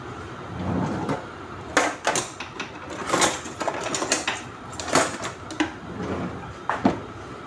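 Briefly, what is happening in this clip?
Kitchen clatter.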